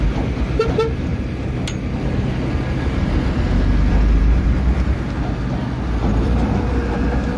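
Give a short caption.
Heavy diesel engines of a Komatsu D31P crawler bulldozer and a crane truck running steadily.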